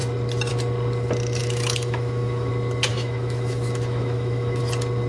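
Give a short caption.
Motorized embossing-roller machine running with a steady low hum, stamping a brick pattern into thin copper sheet. Scattered clicks and short rustles come from the sheets being handled and fed between the rollers.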